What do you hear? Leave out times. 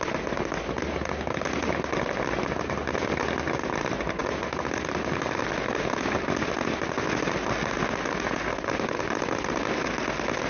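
Fireworks display: a dense, continuous crackling and popping from crackling stars and fountains, with louder bangs among them.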